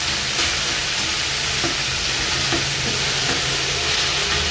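Kalmi shak (water spinach) frying with garlic in olive oil in a pan, sizzling steadily, with a few faint clicks.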